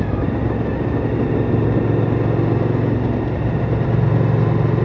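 Motorcycle engine running at a steady cruise, with road and wind noise. The engine note dips slightly right at the start, then holds steady.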